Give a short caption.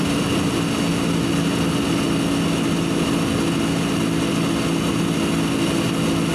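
Boeing 767-300's turbofan engines heard inside the cabin during the climb after takeoff: a loud, steady drone with a few constant low hums over the rushing noise.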